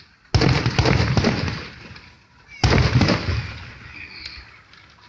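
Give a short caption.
Aerial firework shells bursting overhead.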